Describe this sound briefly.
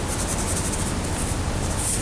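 Pen scratching on paper in short, scattered drawing strokes.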